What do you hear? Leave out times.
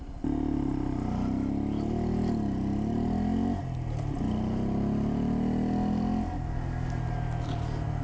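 Honda Grom's 125 cc single-cylinder engine pulling away under throttle.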